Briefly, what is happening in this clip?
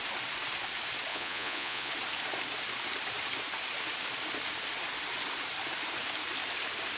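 Water from a small waterfall cascading over a rock face: a steady, bright rushing hiss that does not change.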